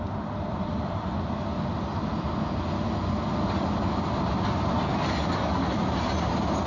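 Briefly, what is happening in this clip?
Three-section 3ES4K 'Donchak' DC electric freight locomotive approaching and passing close by.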